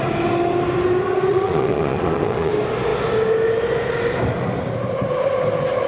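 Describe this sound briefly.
Tokyu electric train's traction motors whining as heard from inside the carriage.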